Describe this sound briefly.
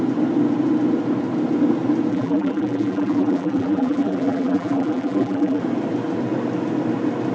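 American Pacemaker engine lathe running at low speed, its belt-driven spindle and gearing giving a steady, even hum with the feed set up to drive the carriage along the lead screw.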